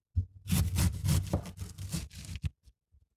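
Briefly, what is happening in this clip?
Chef's knife slicing through a head of green cabbage on a plastic cutting board: crisp crunching cuts with the blade scraping the board.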